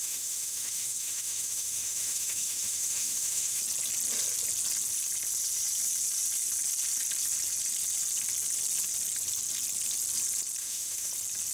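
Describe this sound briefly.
Floured black sea bream trimmings deep-frying in a pan of hot oil: a loud, steady sizzle.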